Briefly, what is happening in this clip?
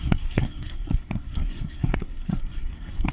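Mountain bike riding fast down a dirt singletrack: a continuous rough noise of the tyres rolling over dirt and roots, with many clicks and knocks from the bike rattling over bumps.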